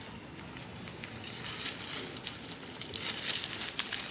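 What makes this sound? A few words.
leaf rustling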